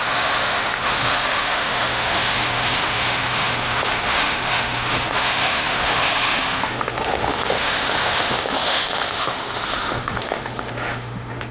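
Black aquarium sand poured from a bag into a glass nano tank: a steady hiss of falling sand for about seven seconds, then broken-up trickles with scattered small ticks as the pour eases off.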